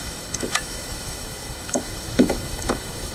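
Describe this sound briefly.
A handful of short, irregular knocks and taps on a kayak.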